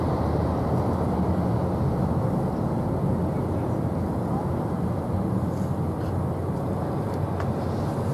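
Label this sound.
ambient rumble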